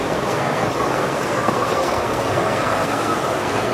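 Steady ambient noise of a large indoor shopping-mall atrium, an even wash of sound with a faint held tone.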